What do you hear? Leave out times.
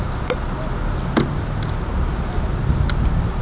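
Utility knife blade cutting into a wooden walking stick along scored pattern lines: about ten sharp clicks at irregular intervals as the blade slices chips away, over a faint scraping.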